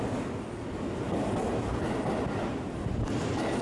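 Seibu Railway electric commuter train pulling out of the platform and running past, a steady rush of rolling noise that swells louder near the end.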